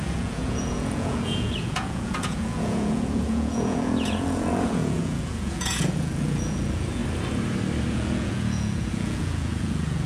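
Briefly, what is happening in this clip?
Street traffic.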